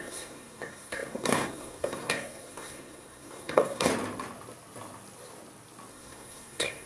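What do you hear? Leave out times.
Wooden spatula stirring a tomato, onion and garlic sauté in a metal pot, scraping and knocking irregularly against the pot, over a steady frying sizzle.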